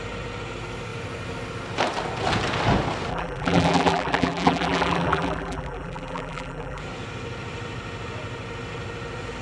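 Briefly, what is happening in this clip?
Volvo wheeled excavator's diesel engine running steadily while it tears down a timber house, with bursts of cracking, splintering and crashing wood as boards and walls give way.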